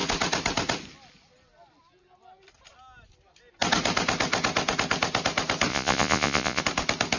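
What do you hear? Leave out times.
Many machine guns firing full-auto at once, a dense, continuous rattle of overlapping shots.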